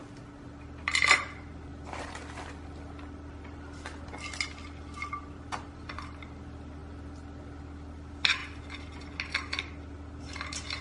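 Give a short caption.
Terracotta clay pot handled on a plastic tray: irregular clinks, knocks and scrapes as it is tilted and set down and chunks of orchid bark mix are dropped into it, a few clinks ringing briefly. A steady low hum runs underneath.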